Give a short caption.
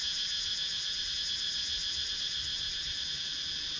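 Cicadas calling in a steady, unbroken chorus: a high, continuous buzz with a fast pulse, swelling slightly a couple of times.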